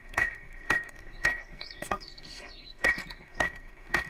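Wooden baton striking the spine of a Japanese nata axe to drive it through a split of softwood firewood: seven sharp knocks about two a second, each with a brief metallic ring, with a short pause midway.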